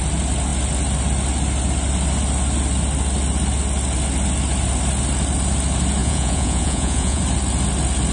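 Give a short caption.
Combine harvester working in standing wheat.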